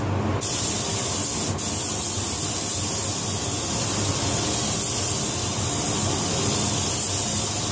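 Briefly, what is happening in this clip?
Gravity-feed automotive spray gun hissing as it lays waterborne red basecoat onto a truck panel, the trigger released briefly a few times, over a steady low hum.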